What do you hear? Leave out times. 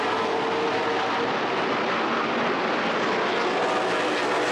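Stock car engines running on the track, a loud, steady drone of many engines with no single car passing out of it.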